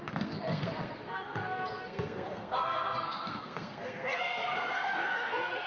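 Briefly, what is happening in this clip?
Basketball bouncing on a hardwood gym floor during play.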